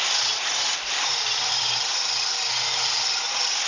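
Angle grinder grinding down welds on 16-gauge steel sheet: a steady high-pitched whine over a harsh hiss of abrasive on metal, with a brief dip about a second in.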